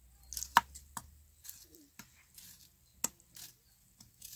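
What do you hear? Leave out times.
Tomato being sliced with a small knife held in the hand, with wedges dropping into an empty steel pan: sparse soft cuts and clicks.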